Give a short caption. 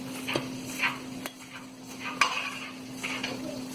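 Spatula scraping and tapping against a nonstick frying pan in a string of short strokes as cooked pancakes are lifted out, over a faint sizzle from the hot pan.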